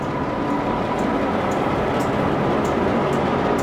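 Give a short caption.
Two EMD diesel locomotives, an MP15AC switcher leading and a GP38-2 behind, running toward and past the listener.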